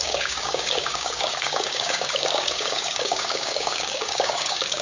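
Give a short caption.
Bathroom sink tap running full, water splashing into the basin and over a hand held under the stream.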